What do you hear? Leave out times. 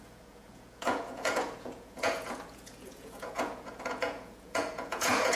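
Irregular clinks, knocks and scrapes of a metal spoon against tin cans and a metal strainer as canned corn is spooned out and drained.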